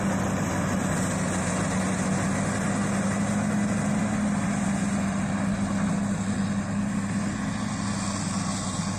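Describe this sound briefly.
Caterpillar 140K motor grader's diesel engine running steadily with a low hum as it works close by.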